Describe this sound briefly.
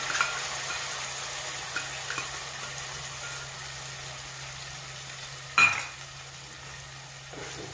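Ground roasted coconut-and-onion masala paste sizzling in hot oil in an aluminium pot, the hiss loud as the paste goes in and slowly dying down while it is stirred with a spoon.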